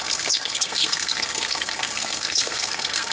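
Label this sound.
sparrow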